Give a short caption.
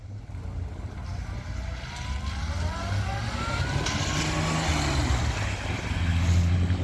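Historic cars' engines running, with a steady low rumble and cars accelerating away, the engine pitch rising as each pulls off.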